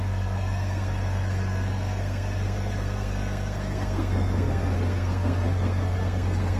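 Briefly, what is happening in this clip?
A four-wheel drive's engine idling, heard from just outside the vehicle.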